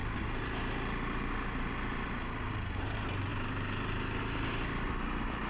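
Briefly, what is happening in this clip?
Motorcycle engine running steadily while riding, with wind and road noise over the microphone.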